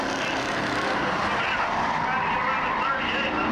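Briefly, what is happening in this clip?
A pack of Ford Crown Victoria V8 race cars running together at speed on a dirt oval. It is a loud, continuous, mixed engine noise, with individual engine notes rising and falling as the cars pass.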